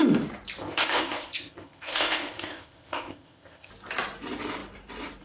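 Plastic snack packet crinkling and rustling in several short bursts as it is opened and a snack is pulled out. A brief falling voice sound comes near the start.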